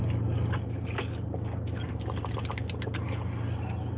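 People sipping fizzy soda over ice from glasses: faint slurps and small clicks of ice, with a cluster of quick ticks around the middle, over a steady low hum inside a car.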